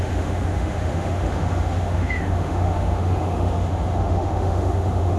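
Steady low rumble, with one faint, short bird call, falling in pitch, about two seconds in.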